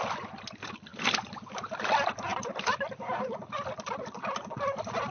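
Seawater sloshing and gurgling against the side of a small wooden outrigger boat, in irregular bubbly bursts with a few sharper splashes.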